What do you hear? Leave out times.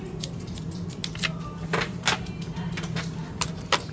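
A sheet of paper crinkling and rustling as it is handled, in scattered sharp crackles, over a steady low hum.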